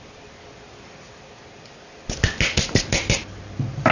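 Serrated knife cutting a ball of edible modeling clay into fry-shaped strips: a quick run of about eight sharp clicks as the blade goes through and meets the plate. A short rustle near the end as the cut pieces are handled.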